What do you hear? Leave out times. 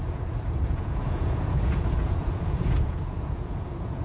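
Cabin noise of a car driving at highway speed: a steady low rumble of tyres on the road and engine hum.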